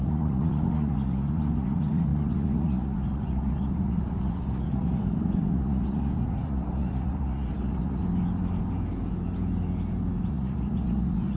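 A steady low hum with a run of short, high chirps repeating about twice a second over it.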